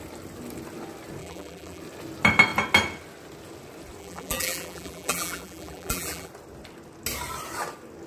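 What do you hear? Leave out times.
Spatula stirring paneer cubes through spinach puree in a stainless steel pan: scattered scrapes and knocks against the pan.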